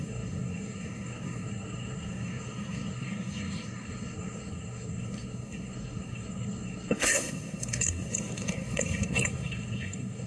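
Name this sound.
airgun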